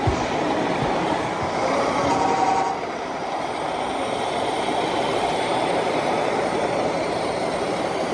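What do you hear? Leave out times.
Radio-controlled scale trucks' onboard sound modules playing simulated diesel truck engine running sounds, a steady mechanical noise.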